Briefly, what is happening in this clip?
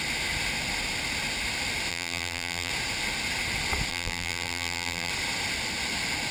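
A small waterfall pouring into a rock pool: a steady, even rush of falling water.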